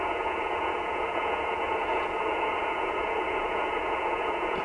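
Steady hiss of band noise from an Icom IC-7300 transceiver's receiver on 40 meters in LSB while its dial is being tuned, with faint steady tones running through the hiss.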